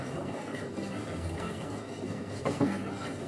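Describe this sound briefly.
Wooden spatula stirring and scraping around a non-stick frying pan with a little oil in it.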